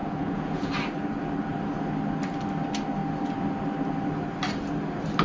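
A few light taps and scrapes of a silicone spoon against a foil-lined baking tray as meat filling is spooned into green pepper halves, over a steady background hum.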